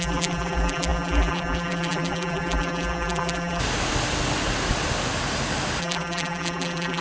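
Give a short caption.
Ford F-550's Power Stroke V8 diesel idling steadily with a low, even hum.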